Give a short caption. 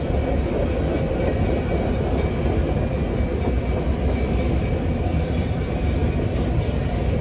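Freight train of covered grain hopper cars rolling past at steady speed: a continuous low rumble of steel wheels on rail.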